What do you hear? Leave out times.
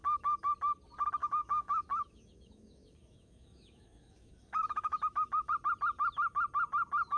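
Female zebra dove (perkutut) calling to a male.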